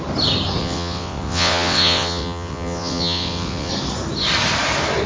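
A person blowing up a 16-inch latex balloon by mouth: two long breaths pushed into it, with short quick breaths drawn in between.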